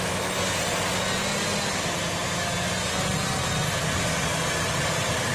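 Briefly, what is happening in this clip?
New Holland tractor running steadily under load, driving an AHWI mulcher/tiller that grinds through brush and soil while reclaiming overgrown land.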